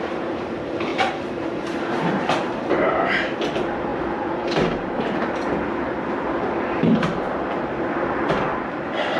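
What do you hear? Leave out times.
Heavy sheet-metal solar inverter being lifted by hand onto wall-mounted unistrut channel. Its case knocks and scrapes against the metal strut and wall in a handful of separate clunks.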